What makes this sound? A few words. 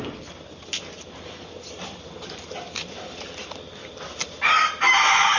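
rooster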